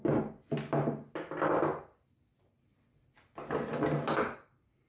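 Metal pump parts and pipe fittings set down on a wooden tabletop, several knocks and clunks in quick succession. After a short pause, heavy pipe wrenches are shifted and clunk against the table and each other.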